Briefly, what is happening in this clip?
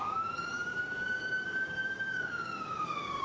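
Fire engine's siren on an emergency run, sounding a slow rising and falling wail.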